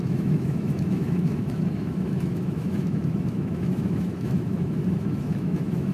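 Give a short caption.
Jet airliner cabin noise heard from a window seat over the wing: a loud, steady engine noise.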